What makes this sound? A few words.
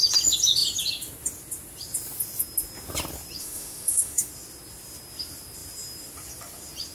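songbird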